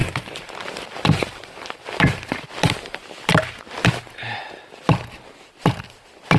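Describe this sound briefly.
Firewood being chopped.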